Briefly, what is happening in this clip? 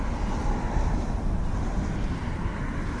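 Wind buffeting the microphone as a steady low rumble.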